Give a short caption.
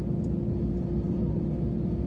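Jet airliner's engines and cabin noise heard from inside the cabin while taxiing: a steady low rumble with a constant hum.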